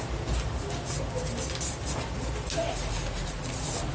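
Sheet of paper rustling and crinkling faintly as it is folded in half and creased by hand, with one sharper tick about two and a half seconds in.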